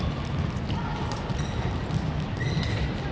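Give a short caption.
Badminton rackets hitting a shuttlecock in a rally.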